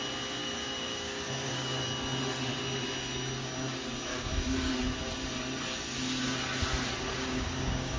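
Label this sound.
pressure washer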